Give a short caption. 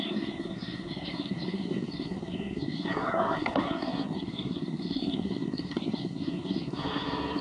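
A steady low mechanical hum.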